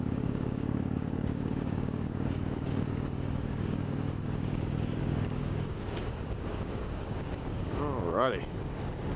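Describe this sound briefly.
An Indian Springfield Dark Horse's 111 cu in (1,811 cc) Thunder Stroke V-twin runs steadily at highway speed, under wind rushing over the handlebar-mounted camera and tyre noise from broken pavement.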